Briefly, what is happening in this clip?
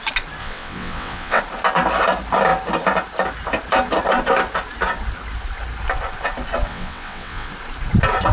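Scattered clicks and knocks from hands working on a small petrol water pump whose engine is not running.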